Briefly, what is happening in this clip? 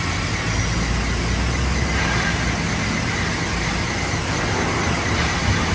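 Large industrial thermoforming machine cycling, its platens moving, over a steady hum with a constant high whine. Four sudden louder bursts cut through.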